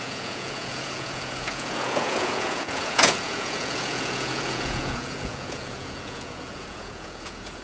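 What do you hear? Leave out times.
Snap-on tool truck idling with a steady low hum.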